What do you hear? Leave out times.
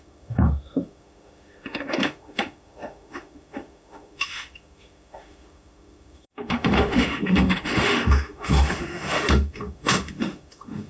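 Steel parts of a Krag-Jørgensen rifle being handled and fitted together during reassembly.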